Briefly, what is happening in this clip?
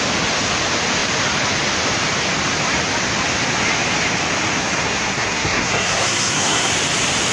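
Muddy floodwater rushing in a steady roar from a stream and waterfall swollen by heavy rain.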